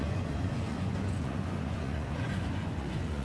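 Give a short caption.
Double-stack intermodal freight train rolling past: a steady low rumble of the well cars' wheels on the rails, with faint clicks.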